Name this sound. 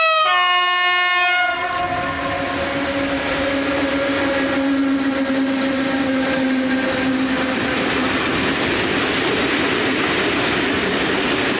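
freight train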